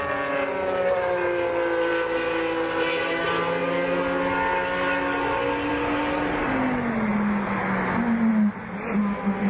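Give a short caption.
Ferrari 312PB's flat-twelve racing engine at high revs.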